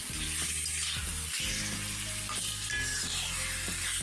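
Hilsa fish heads and tails sizzling in oily spice paste in a metal karahi, stirred and turned with a metal spatula that scrapes the pan in repeated strokes.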